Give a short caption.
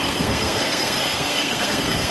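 Jet aircraft engines running steadily, a dense rushing noise with several high turbine whines that slowly rise and fall in pitch.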